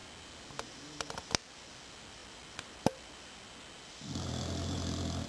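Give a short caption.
Boxer dog snoring in her sleep.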